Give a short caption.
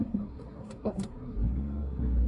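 A few light clicks.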